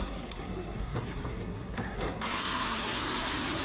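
Paris Métro station noise: a low rumble with a few sharp clicks, then, from about two and a half seconds in, a loud steady hiss and rumble of a Métro train at the platform.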